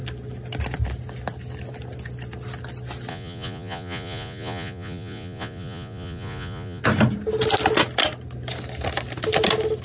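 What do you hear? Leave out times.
Photocards being shuffled and flipped by hand, soft card-on-card flicks and small clicks.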